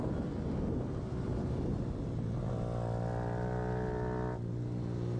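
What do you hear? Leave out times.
Mini GP race bike's small engine heard onboard, running hard at high revs. Its note changes a few times as the throttle is eased and reopened through the corners.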